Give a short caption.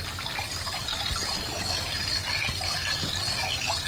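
Water trickling and dripping from hands into basins, several at once, with scattered small clicks.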